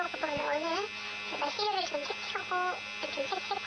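A person speaking Korean in an interview, over a steady electrical hum.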